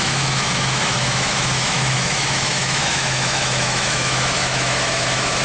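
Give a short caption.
Massey Ferguson pulling tractor's diesel engine running hard under load as it drags the weight-transfer sled, its injection pump turned up. The engine note is steady and sinks slightly in pitch as the pull goes on.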